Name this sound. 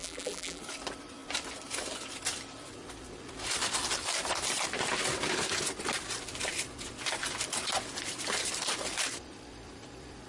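clicking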